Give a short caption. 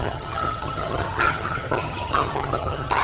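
Pickleball rally.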